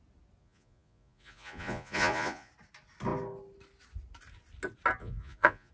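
Stones being shifted on the top of a stone wall, scraping as they are worked into place, then a few sharp knocks about four and a half seconds in, as stone is tapped down and a spirit level is set on it.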